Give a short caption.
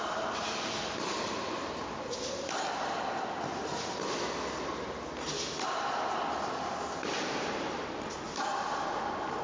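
Tennis rally.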